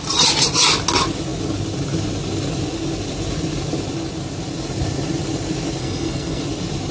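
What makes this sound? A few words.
spatula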